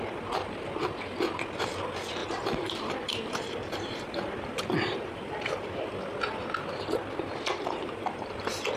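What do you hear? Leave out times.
A person chewing and biting food close to the microphone: many irregular sharp clicks and crunches over a steady background hiss.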